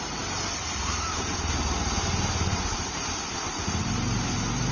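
Ground fountain firework (a flowerpot or anar) hissing steadily as it shoots up a column of sparks.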